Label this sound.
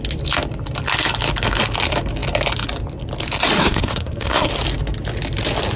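plastic wrapper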